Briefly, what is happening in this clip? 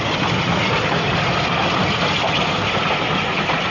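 Steam-hauled train passing by.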